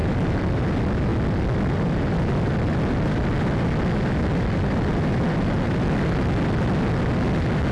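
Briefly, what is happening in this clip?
Motorcycle riding along a gravel road, heard from an on-bike camera: a loud, steady rumble of wind on the microphone mixed with engine and tyre noise, with no change in pace.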